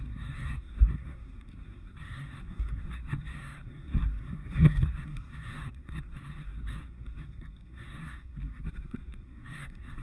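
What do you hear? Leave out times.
Skis rushing over snow and wind buffeting a body-worn camera's microphone, with irregular low knocks and thumps.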